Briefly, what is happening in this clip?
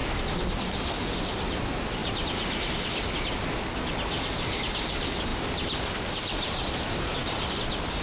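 Birds calling with quick, repeated trills over a steady outdoor hiss.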